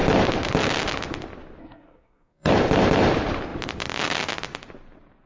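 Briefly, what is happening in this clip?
Aerial firework shells bursting in rapid volleys of sharp bangs with crackling tails. The barrage cuts off abruptly several times, with brief silences between volleys.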